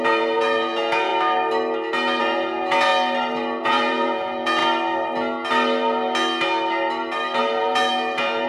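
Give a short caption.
A peal of several swinging church bells ringing together at close range, their strikes overlapping and the hum tones sustaining between them. This is most likely the full ring of the tower's four bells, tuned b¹–e♭²–f²–b², which range from about 345 kg down to 44 kg.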